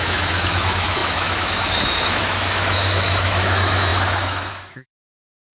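Creek water running past, a steady rush with a low rumble under it, fading out about four and a half seconds in.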